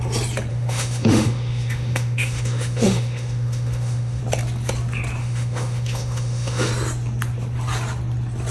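Close-up eating sounds: a fork scraping and tapping on a plate of spaghetti, with chewing and mouth noises. A sharp knock about one and a half seconds in is the loudest sound, with a smaller one a couple of seconds later, over a steady low hum.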